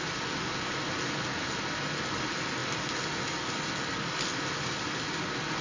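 Steady hiss from a 20-watt MOPA fiber laser marker at work, its beam marking a quartz-and-epoxy composite stone, with a small tick about four seconds in.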